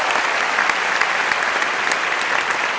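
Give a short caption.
Audience applauding.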